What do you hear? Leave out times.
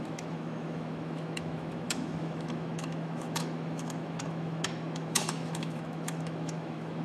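Heavy metal clamps of a battery tester's leads clicking and knocking as they are worked onto a car battery's side-post terminals: scattered sharp clicks, a couple louder than the rest, over a steady low hum.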